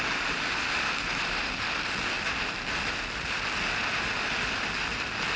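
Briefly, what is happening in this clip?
Heavy wind-driven thunderstorm rain hitting a moving car's roof and windshield, with tyre noise on the streaming wet road, heard inside the cabin.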